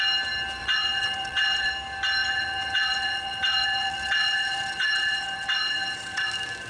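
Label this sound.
train bell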